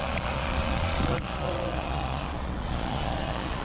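Road traffic passing, a steady rumble and hiss of vehicles, with two brief sharp clicks about half a second and one and a half seconds in.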